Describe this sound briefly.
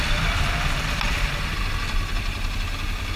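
Motorcycle engine running at low speed through a slow cone course, its pitch rising and falling gently, under a steady low wind rumble on a helmet-mounted microphone.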